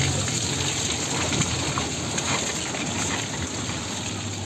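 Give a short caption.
Vehicle driving along a muddy, rutted dirt track, heard from inside the cab: a steady rushing noise over a low engine drone that swells and fades.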